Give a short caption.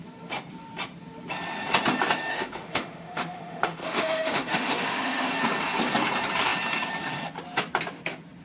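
Home printers running: rapid clicking and whirring of the print mechanism and paper feed, in several short clips. The last clip has a steady low hum.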